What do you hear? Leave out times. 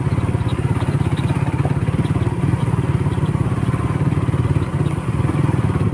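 Small motorcycle engine running steadily while riding along a rough dirt track.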